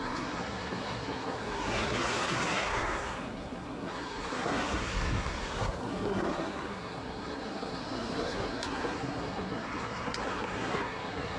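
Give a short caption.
Small waves washing and breaking at a pebbly shoreline, with wind buffeting the microphone.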